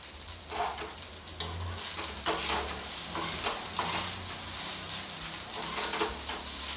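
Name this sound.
stirring spatula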